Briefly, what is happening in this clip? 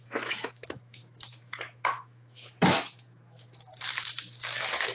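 Plastic wrapper of a 2016-17 Upper Deck Ice hockey card pack being torn open and crinkled by hand, in a quick run of crackly rips and rustles, with a couple of sharp knocks against the table.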